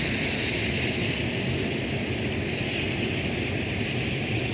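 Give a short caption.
Rolls-Royce RB211 turbofan engines of a Lockheed L-1011 TriStar running at taxi power: a steady jet rumble with a high whine, slowly fading as the airliner rolls past and away.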